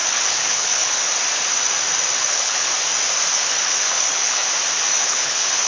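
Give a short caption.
Meat and an egg sizzling in hot fat on a stone slab heated by a wood fire, a steady dense hiss. A steady high-pitched drone sits over it throughout.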